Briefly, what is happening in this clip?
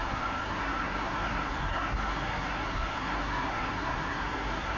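Steady machine hum with several steady whining tones, the highest sinking slightly over time.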